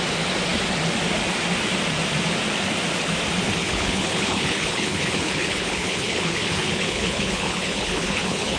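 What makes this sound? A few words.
waterfall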